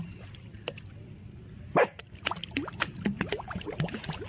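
A dog standing in a shallow inflatable pool, splashing the water with its front paws: quick irregular splashes, with one louder sharp hit about two seconds in.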